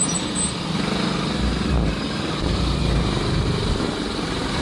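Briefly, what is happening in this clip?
Motorcycle engine running on the move, heard from on the bike with road and wind noise.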